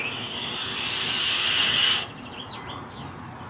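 Long hissing draw through an IJOY RDTA 5 rebuildable atomizer fired at 80 W with every airflow hole open, growing louder for about two and a half seconds and stopping abruptly when the draw ends.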